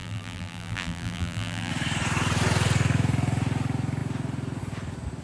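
Small motorbike riding past on a dirt road: its engine grows louder as it comes closer, is loudest about two and a half seconds in, then fades as it moves away.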